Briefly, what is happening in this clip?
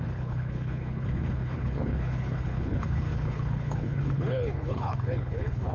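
Engine of a Polaris off-road vehicle running steadily as it drives along a rough dirt track.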